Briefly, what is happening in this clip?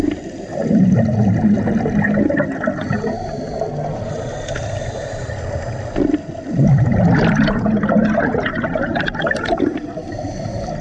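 Scuba diver breathing underwater through a regulator.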